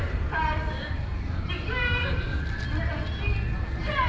Zhongshan Park, Luodong Township - Story House
Story House, in the Park
Yilan County, Taiwan, 27 July 2014, 19:53